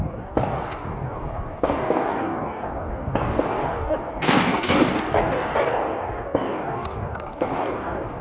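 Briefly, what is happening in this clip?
Shotgun shots, each with a rumbling echo.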